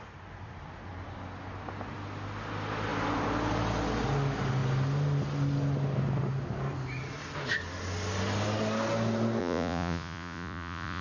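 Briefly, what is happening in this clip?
Cars accelerating hard past, one after another, their engines revving up through the gears. Each pull climbs in pitch and drops back at the shift or as the car goes by.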